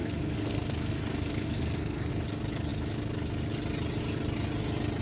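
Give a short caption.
Motor outrigger boat's engine running steadily at speed.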